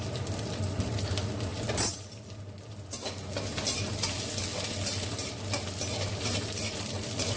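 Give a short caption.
Sliced onions and dried red chilli sizzling in hot oil in a kadai, stirred with a spatula that scrapes along the pan.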